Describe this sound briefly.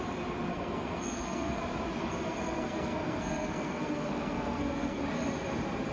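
Moscow Metro train running alongside the platform, a steady rumble with the whine of its motors slowly falling in pitch as it grows louder, as a train coming in and braking does.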